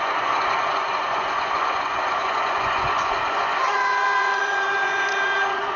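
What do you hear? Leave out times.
Diesel locomotive running steadily as a freight train passes.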